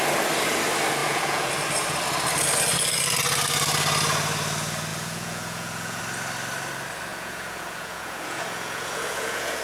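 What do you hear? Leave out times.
A convoy of Citroën 2CVs driving past, their small two-cylinder engines running, while car horns toot: a few scattered short beeps.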